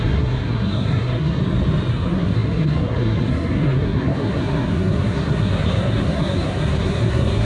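Steady low rumble of background noise, even throughout with no distinct events.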